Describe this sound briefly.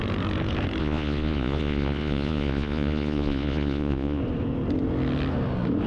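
Motorbike engine running steadily under way.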